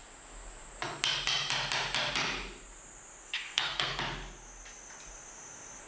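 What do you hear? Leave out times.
Wood-carving chisel cutting into a wooden Buddha statue: sharp taps, each with a short scraping cut.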